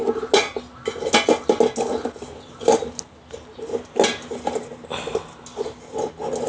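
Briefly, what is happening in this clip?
Raw eggs being arranged by hand in a stainless steel pot.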